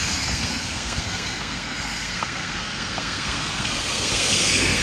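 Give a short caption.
Street traffic going by: several vehicles pass one after another, each a swelling tyre-and-engine hiss that falls in pitch as it goes past.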